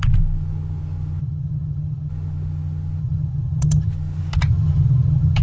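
A few separate clicks from a computer keyboard and mouse: one about a quarter second in, a quick pair near four seconds, another soon after, and a louder one near the end, over a steady low hum.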